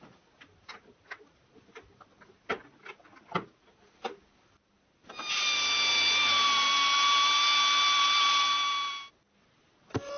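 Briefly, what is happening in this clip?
Plastic parts of a ride-on toy excavator being handled and fitted together by hand.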